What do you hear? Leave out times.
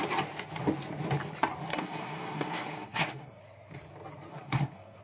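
Cardboard boxes being handled and packed: flaps scraping and folding, with knocks and thumps, coming in bursts with short pauses between them.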